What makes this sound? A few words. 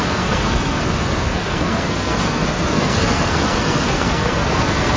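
ocean surf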